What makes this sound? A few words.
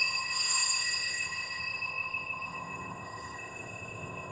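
altar bell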